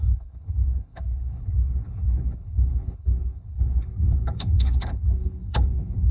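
Small metallic clicks and taps of a bolt and ring terminal being fitted and tightened by hand on a car audio capacitor's terminal, with a cluster of clicks about four and a half to five and a half seconds in. Under them runs a low, uneven rumble.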